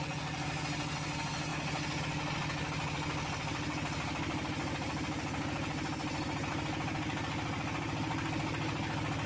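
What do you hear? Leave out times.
Band sawmill running steadily, its drive and band blade humming.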